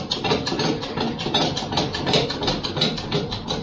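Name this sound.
hydraulic pump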